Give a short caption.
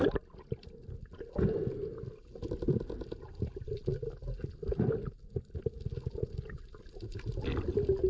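Muffled gurgling of water and bubbles, heard as if from underwater.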